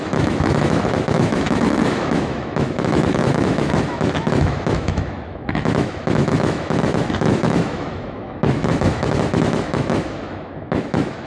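Fireworks display: a rapid, dense barrage of bangs and crackle from bursting aerial shells, easing off briefly about five and a half and eight and a half seconds in before picking up again.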